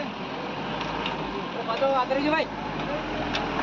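Pickup truck engine idling with a steady low rumble, under men's voices.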